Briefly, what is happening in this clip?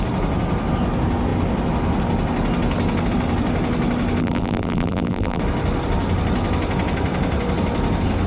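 A large container ship's diesel engine running as the ship passes slowly: a steady low drone, with a hum that fades in and out.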